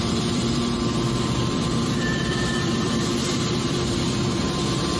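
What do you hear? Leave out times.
Hydraulic scrap metal baler running, its power unit giving a steady low hum as the hydraulic cylinders swing the heavy hopper lid.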